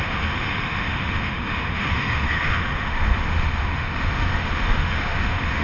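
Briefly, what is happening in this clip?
Steady low rumble of a fixed-gear track bike rolling round the velodrome.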